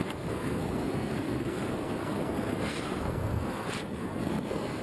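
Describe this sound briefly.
Loud, steady rush of freefall wind blasting over the skydiver's own camera microphone, with a few brief gusty swells.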